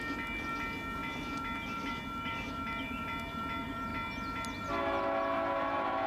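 Horn of an approaching Union Pacific freight train, held as one long steady chord. About four and a half seconds in it gets clearly louder and fuller as the train draws nearer.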